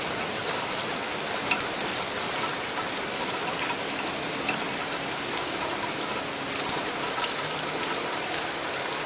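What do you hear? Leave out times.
Heavy torrential rain falling steadily.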